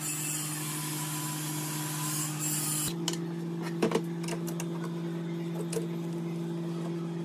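Light metallic clicks and knocks as a steel barrel is handled and slid back into an FX PCP air rifle's receiver, over a steady low hum.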